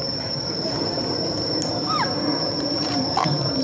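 A baby macaque's short squeak, falling in pitch, about two seconds in, then a sharp click near the end, over a steady high-pitched whine.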